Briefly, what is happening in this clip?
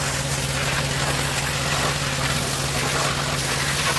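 Gas-engine pressure washer running steadily while its high-pressure spray hisses against a metal truck transmission case.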